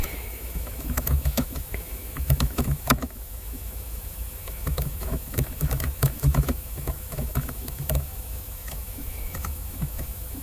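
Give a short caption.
Typing on a computer keyboard: a run of quick, irregular keystroke clicks with short pauses between bursts, over a steady high hiss.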